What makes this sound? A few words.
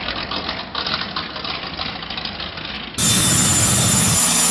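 trike engine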